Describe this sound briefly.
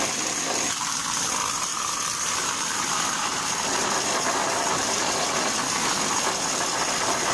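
Pneumatic rust-chipping tool hammering on a ship's steel gangway: a loud, continuous rattling buzz as rust is chipped off the steel.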